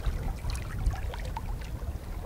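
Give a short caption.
Small lake waves lapping and washing over rounded shore stones.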